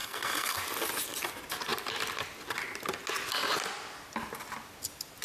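Cardboard blister-pack backing being torn open and the clear plastic bubble handled by hand: an irregular run of sharp clicks, crackles and tearing.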